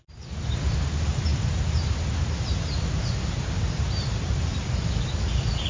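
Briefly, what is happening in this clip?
Riverside ambience: a steady low rumble under a thin, steady high insect buzz.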